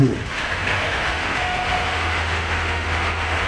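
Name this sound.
applause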